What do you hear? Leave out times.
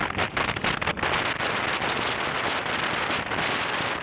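Strong wind buffeting the camera microphone: a loud, rough rush that is choppy.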